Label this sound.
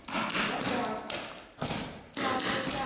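clogging taps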